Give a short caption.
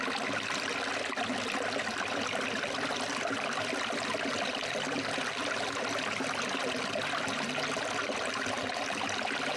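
Small stream running over rocks in little cascades and splashing into a shallow pool: a steady, even babble of water.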